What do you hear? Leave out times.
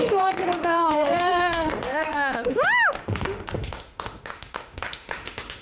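A small group of people clapping, fast and uneven.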